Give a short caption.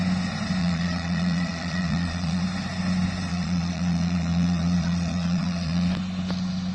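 Rice combine harvester's engine and threshing machinery running steadily while harvesting, with a constant low hum.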